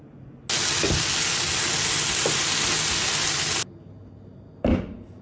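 A steady hiss lasting about three seconds that starts and stops abruptly, followed by a single sharp click.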